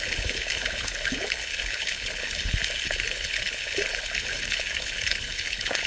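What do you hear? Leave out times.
Steady underwater crackling hiss with many scattered faint clicks, picked up by a camera in its waterproof housing while submerged.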